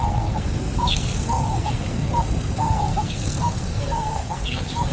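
A bird calling over and over: a longer note followed by short rising notes, the phrase repeating a little more than once a second. Fainter high chirps and a low rumble run underneath.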